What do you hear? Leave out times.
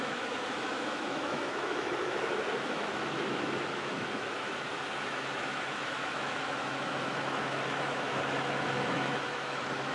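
A steady line of pickup trucks and cars passing one after another, with engines running and tyres hissing on the road.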